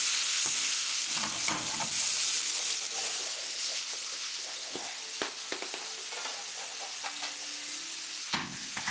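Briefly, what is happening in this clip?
Cashew nuts and chicken pieces sizzling in hot oil in non-stick frying pans, a steady hiss. A wooden spatula stirs the food, knocking and scraping against the pan now and then.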